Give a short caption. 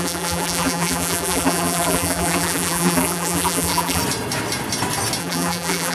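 Freight train cars (covered hoppers and boxcars) rolling past close by: a steady rumble and hiss of steel wheels on rails, with repeated clicks as the wheels pass over rail joints.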